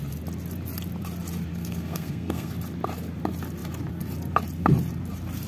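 Light scattered clicks and taps of food and utensils being handled during a meal, with a sharper click and a short knock about four seconds in, over a low steady hum.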